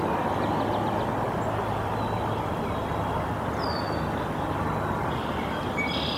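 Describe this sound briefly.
Small songbirds chirping repeatedly over a steady rushing background noise, with a low hum underneath.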